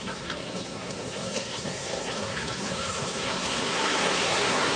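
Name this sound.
frying oil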